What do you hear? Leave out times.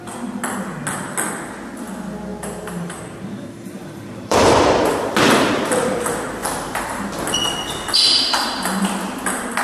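Table tennis rally: the ball clicking back and forth off the paddles and the Donic table in a quick run of sharp ticks.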